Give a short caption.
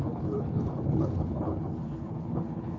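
Interior running noise of a Virgin Trains Class 390 Pendolino electric train at speed: a steady low rumble of wheels on rail and body noise.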